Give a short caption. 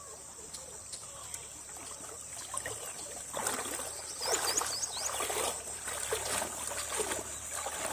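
Steady high drone of insects, with a couple of short runs of bird chirps.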